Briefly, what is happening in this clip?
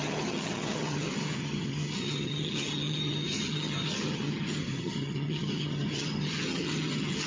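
Open-top wagons of a goods train rolling past close by: a steady rumble of wheels on rail.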